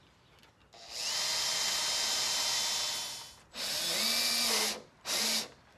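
Cordless drill drilling into a wooden rail. It runs in one long burst of about two and a half seconds, then a shorter run, then a brief final burst.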